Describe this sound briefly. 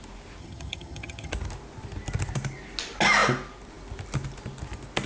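Computer keyboard typing in irregular bursts of keystrokes, with short pauses between them.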